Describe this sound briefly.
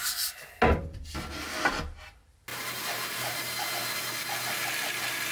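Quarter-inch Baltic birch plywood boards slid and shuffled on a workbench.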